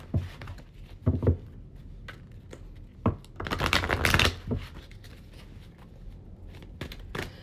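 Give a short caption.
A tarot deck being shuffled by hand.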